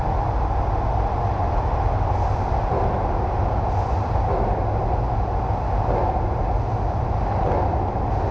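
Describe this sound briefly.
Heavy wind buffeting on the microphone over a steady vehicle drone.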